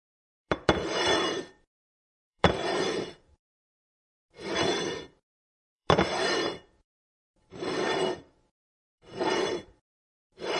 Plate Sliding on Counter
A selection of a ceramic plate being slid on a hard counter surface.